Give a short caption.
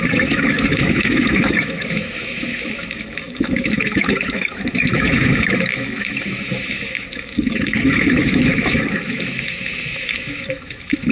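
A scuba diver breathing through a regulator underwater.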